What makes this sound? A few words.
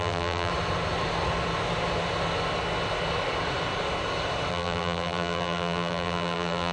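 jet engine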